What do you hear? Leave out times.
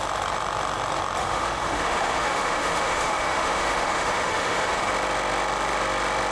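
Steel spatulas scraping and pushing frozen dragon fruit ice cream across a chilled steel ice cream roll pan, rolling it up, over the steady hum of the machine.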